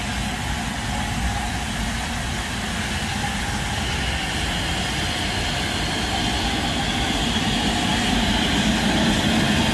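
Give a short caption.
LMS Black Five 4-6-0 steam locomotive approaching and running past.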